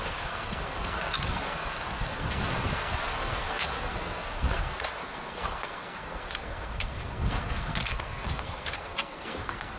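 Shallow creek running over stones in a steady wash, with wind buffeting the microphone in uneven low gusts. Irregular crunching footsteps on gravel, about one or two a second.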